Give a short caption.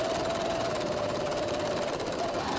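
Electric household sewing machine stitching.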